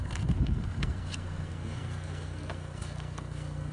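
Steady low hum of an idling car engine, with light clicks and rustles from the inflator and its hose being handled.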